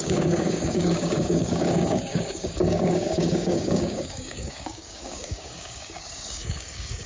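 Chopped tomatoes and onions hitting hot oil in a kadai, sizzling loudly for about four seconds, then settling to a quieter sizzle.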